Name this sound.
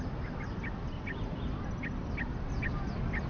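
bird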